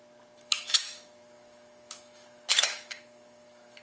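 Sharp metallic clicks and clacks from a Smith & Wesson M&P pistol's slide and trigger mechanism being function-checked after an Apex aluminum AEK trigger install. They come in three short clusters: about a second in, just after two seconds and near three seconds. The check shows too little trigger overtravel: the sear does not rotate far enough to release the striker.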